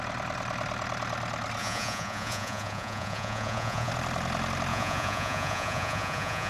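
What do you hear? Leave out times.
Fendt tractor's diesel engine running steadily as it pulls a rotary hay rake through the swath, the rake working alongside.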